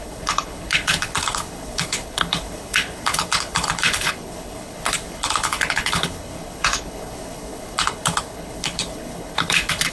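Typing on a computer keyboard: uneven runs of keystrokes separated by short pauses, starting about half a second in.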